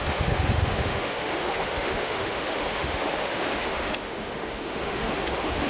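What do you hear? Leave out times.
A steady rushing noise throughout, with a few faint light clicks of a metal spoon against a ceramic plate.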